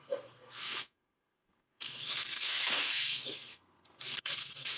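Aluminum foil rustling and tearing off the roll in two bursts of crinkling, with a sharp click between them.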